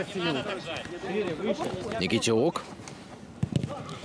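Men's voices calling out during a football match, followed near the end by two short sharp thuds of a football being kicked.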